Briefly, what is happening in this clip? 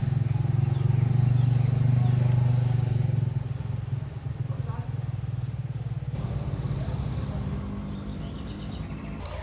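Small birds calling.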